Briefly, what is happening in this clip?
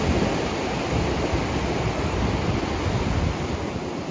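Ocean surf with wind noise: a steady rush with low rumbling surges.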